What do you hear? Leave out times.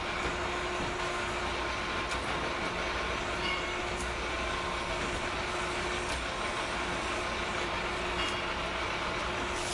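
Hydraulic power unit of an MW 808II motor-wrecking machine running steadily, an electric motor driving its hydraulic pump while the machine works a motor stator.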